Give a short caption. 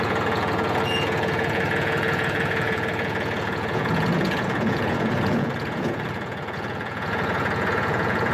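Massey Ferguson 2605 tractor's diesel engine running just after starting.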